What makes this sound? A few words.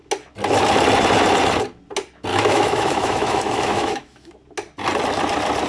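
sewing machine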